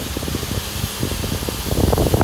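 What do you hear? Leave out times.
Generator-powered electric air pumps running steadily, blowing air through hoses into an inflatable deck and lounger chambers.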